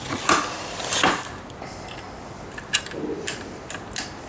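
Hard clicks and knocks of a monitor stand's foot being fitted onto its upright: two loud sharp ones in the first second and a half, then several lighter taps.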